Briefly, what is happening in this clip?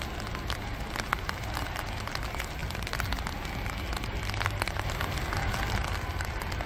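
Light rain falling on a pond: many separate drops ticking on the water surface over a steady hiss, with a low steady rumble underneath.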